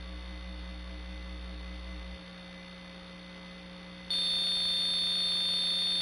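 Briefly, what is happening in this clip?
Steady electrical mains hum with several faint fixed tones.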